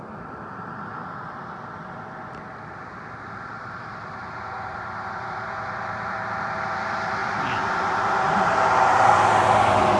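A car approaching along the road and passing close by, its engine and tyre noise growing steadily louder and peaking near the end.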